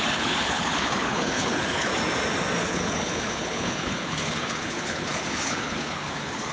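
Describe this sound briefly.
Electric tram pulling away from a stop.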